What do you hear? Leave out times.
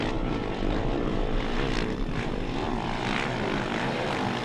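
Single-cylinder 450 cc Yamaha rally motorcycle engine, revving hard as the bike rides through soft sand dunes, its pitch repeatedly rising and falling as the throttle is worked.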